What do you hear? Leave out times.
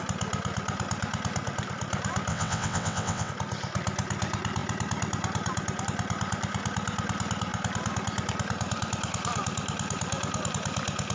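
Small engine of a water pump running steadily at an even, rapid beat.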